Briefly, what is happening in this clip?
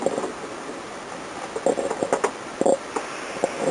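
Handling noise close to the microphone in a parked warbird's cockpit: rustling with scattered clicks and knocks.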